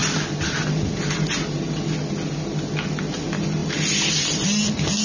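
Origami paper rustling and rubbing against a tabletop as it is folded in half into a triangle and the crease pressed flat by hand, with a louder hissing rub about four seconds in.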